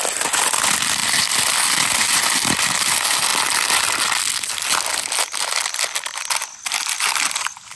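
Crinkling and crunching of dry chatpate ingredients being handled and crushed, dense for about six seconds and then in shorter bursts.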